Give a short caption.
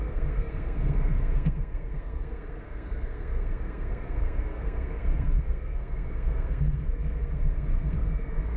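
Off-road vehicle driving slowly on a rough dirt track, heard inside the cabin: a steady low engine-and-tyre rumble that swells and eases with the bumps.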